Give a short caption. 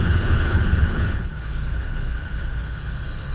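Side-by-side UTV's engine running under way, heard from the driver's seat, with a steady whine above the low rumble.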